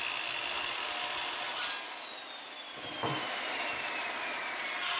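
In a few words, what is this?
power saw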